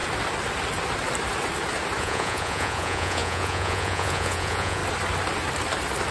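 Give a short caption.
Heavy rain falling steadily, a dense even hiss with a few faint ticks of drops.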